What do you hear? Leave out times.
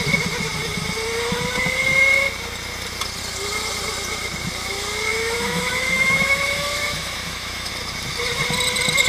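Go-kart motor whining as the kart laps a track.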